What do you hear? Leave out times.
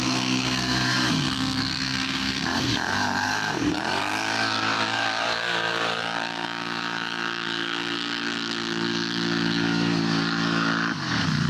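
Side-by-side UTV engines running hard on a dirt course, the engine pitch falling and rising again several times as the drivers lift off and accelerate.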